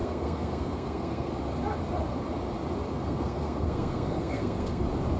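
Steady running noise of a passenger train at speed, heard from inside the carriage: an even low rumble of wheels on track.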